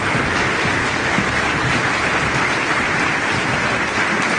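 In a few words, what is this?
crowd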